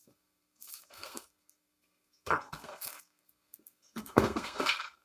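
Scattered rustling and handling noises in three short irregular bursts, the loudest a little after four seconds in.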